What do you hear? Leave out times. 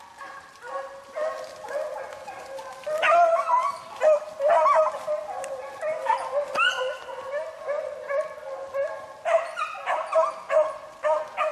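A pack of beagles baying steadily as they run a rabbit's scent trail, many short, overlapping hound voices.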